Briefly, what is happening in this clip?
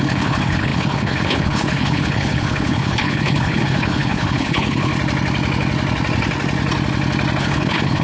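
Kubota RT120 walking tractor's single-cylinder diesel engine running steadily under load as its cage wheels drag it through deep paddy mud.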